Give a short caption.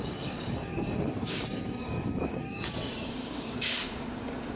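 A New Flyer C40LF CNG transit bus pulls in to a stop. Its engine hums low and steady.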